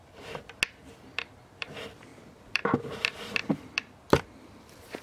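A series of sharp, irregular clicks and knocks, about a dozen of them, the loudest about four seconds in.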